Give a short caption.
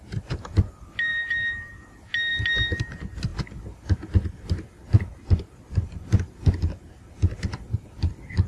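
Computer keyboard typing: irregular runs of keystrokes, each with a deep thud.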